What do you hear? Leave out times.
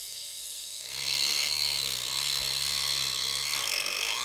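Hand-held mini drill fitted with a small cutting disc, sawing into a plastic model-kit wall.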